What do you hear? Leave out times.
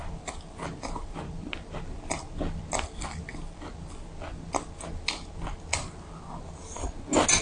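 Close-up chewing of a mouthful of hulled white sesame seeds.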